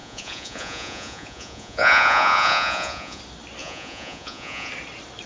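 A man's short, breathy sigh about one and a half seconds in, starting suddenly and fading over about a second, between mouthfuls of braised pork intestines; otherwise only faint sounds from the table.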